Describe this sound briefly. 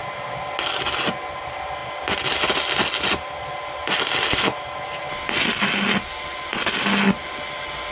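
Stick (arc) welder laying a series of short tack welds on a steel frame.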